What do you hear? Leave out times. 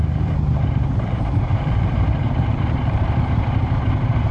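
Ducati Streetfighter 848's L-twin engine running under way at town speeds, heard from the handlebars.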